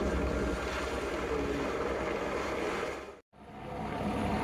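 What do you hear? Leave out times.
AS350 Squirrel-type single-engine helicopter hovering low, its rotor and turbine running steadily, with rotor downwash blowing over the ground to dry an unsealed road.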